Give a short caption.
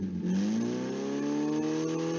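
Car engine running with its catalytic converter removed.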